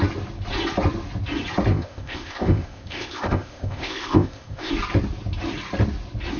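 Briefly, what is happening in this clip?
Manual marine toilet being hand-pumped in flush mode.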